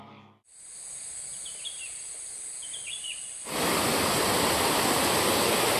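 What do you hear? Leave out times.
Steady rushing of a fast, high river. It alternates at abrupt cuts with quieter stretches of forest ambience holding a steady high whine and a few short bird chirps.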